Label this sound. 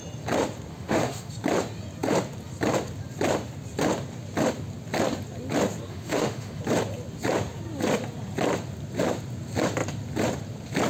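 marching footsteps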